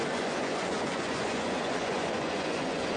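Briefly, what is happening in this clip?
Norfolk Southern freight train passing close by, a steady loud rumble and clatter of wheels over the rails as covered hoppers and gondolas roll past.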